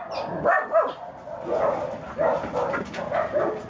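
A dog barking repeatedly in short calls, about two a second.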